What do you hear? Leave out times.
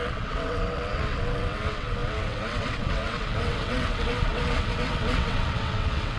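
Dirt bike engine revving up and down under the rider's throttle, its pitch rising and falling with each gear and throttle change.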